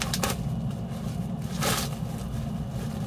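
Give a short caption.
Bubble wrap and plastic bags rustling and crinkling as a package is unpacked.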